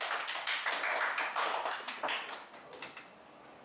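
Applause from a small audience, dense at first and thinning to scattered claps by the end. About halfway through, a thin high steady tone comes in and holds.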